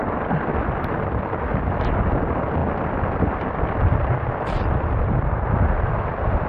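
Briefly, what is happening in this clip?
Heavy rain pouring onto open water and a wooden outrigger boat: a dense, steady hiss, with low rumbling now and then.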